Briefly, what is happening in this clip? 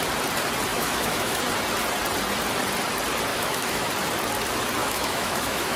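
Steady rain falling on wet stone paving, an even patter of drops with no let-up.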